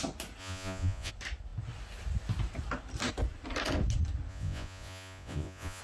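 Interior door of a static caravan being handled and opened: a string of clicks and knocks from its lever handle, latch and panel, loudest about three and a half seconds in.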